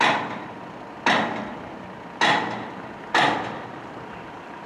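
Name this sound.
knocks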